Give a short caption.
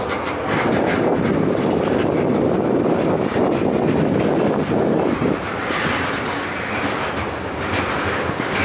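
Freight cars of a passing freight train rolling over a steel girder railroad bridge, with a continuous clattering rumble of wheels on rail.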